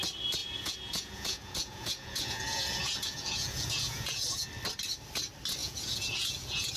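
Steel ladle striking and scraping a large iron wok over and over as egg fried rice is stir-fried, sharp metallic clanks about three a second. A steady low rumble runs underneath.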